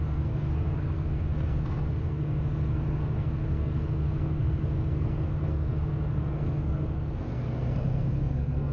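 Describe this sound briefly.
Interior sound of a Volvo B9R coach under way: a steady engine drone with tyre and road noise at cruising speed.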